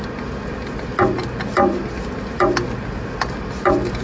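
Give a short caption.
Sharp metallic clanks, each with a short ring, from a ratchet wrench worked against the fan hub and pulley of a DAF CF85 truck engine.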